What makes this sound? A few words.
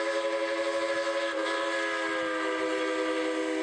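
steam locomotive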